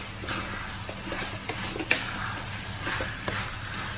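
Wooden spatula stirring sliced chicken sausages through a thick masala in a metal frying pan, scraping and knocking against the pan several times over the sizzle of frying.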